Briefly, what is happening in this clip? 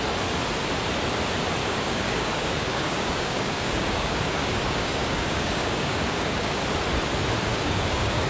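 Steady rushing noise of water pouring over a wide dam spillway, even and unbroken.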